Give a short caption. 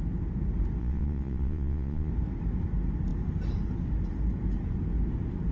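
Steady jet airliner cabin noise, a dense low drone of engines and airflow heard from a window seat, during the descent before landing.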